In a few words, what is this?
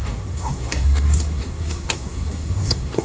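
chewing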